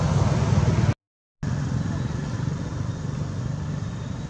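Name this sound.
vehicle engine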